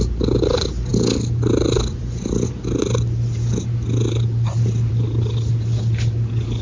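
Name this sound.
cat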